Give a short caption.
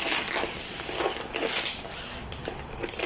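Clear plastic wrapping around a rolled canvas crinkling as it is handled and opened by hand.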